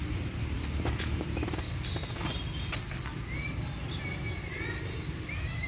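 Outdoor ambience: scattered crackles and clicks of steps on dry leaves, with a few short high chirps about halfway through, over a low rumble.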